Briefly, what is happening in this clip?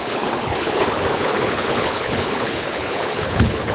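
Wind buffeting the phone's microphone.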